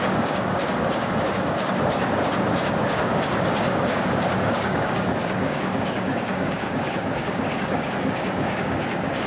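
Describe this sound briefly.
Four-colour printer slotter die cutter running at speed as corrugated board sheets feed through its rollers: a steady, dense mechanical clatter with fine, rapid ticking.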